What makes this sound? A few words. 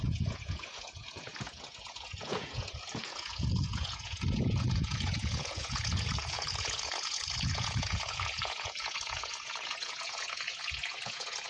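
spring water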